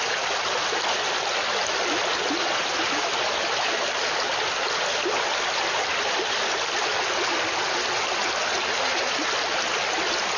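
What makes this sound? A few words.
running water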